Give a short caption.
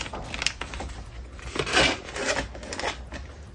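Hands handling materials on a tabletop.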